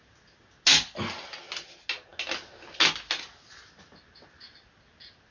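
Torque wrench clicking as connecting-rod bolts reach 88 Nm on the final tightening pass: two sharp clicks, about a second in and again about three seconds in, with lighter metal clicks after each and faint ticks near the end.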